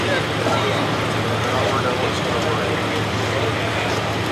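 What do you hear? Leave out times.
Indistinct chatter of a group of people standing outdoors over a steady low hum.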